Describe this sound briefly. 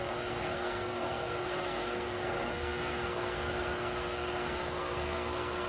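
Stand mixer motor running steadily on its lowest stir speed, stirring dry cake ingredients in a stainless steel bowl, with an even motor whine.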